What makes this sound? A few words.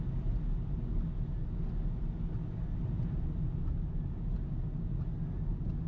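car interior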